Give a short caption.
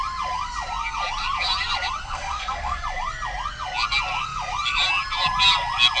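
Several emergency vehicle sirens sounding at once.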